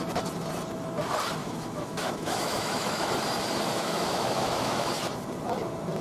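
Sped-up pulse MIG welding on an aluminum engine block, heard as a continuous noisy crackling hiss.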